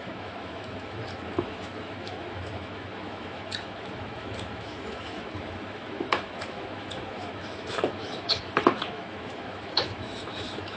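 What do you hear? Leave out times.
Close-up eating sounds of a person eating curry and rice by hand: wet, squishy chewing and lip smacks, with scattered sharp clicks.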